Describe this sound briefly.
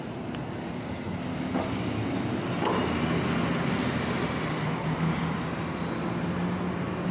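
Street traffic with a vehicle engine running.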